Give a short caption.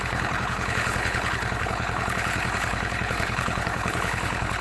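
Ursus C330 tractor's two-cylinder diesel engine running steadily on the move, heard from on board, with an even, fast beat of firing pulses.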